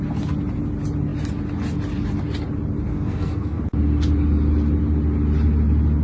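Steady low hum of room tone with a few faint clicks. About three and a half seconds in, the sound cuts briefly and comes back as a slightly louder, deeper steady hum.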